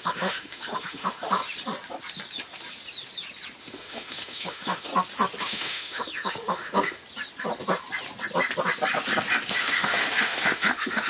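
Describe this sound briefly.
Wire-mesh chicken-coop netting rattling and scraping as it is pulled up and handled.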